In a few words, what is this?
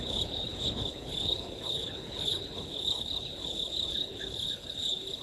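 cricket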